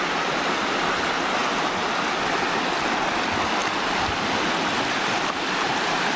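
River water rushing steadily down a long, smooth sloping rock face: a natural rock slide.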